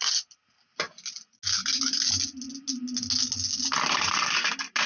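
Glass marbles and a plastic toy being handled: irregular clicking, rattling and rustling in several short bursts.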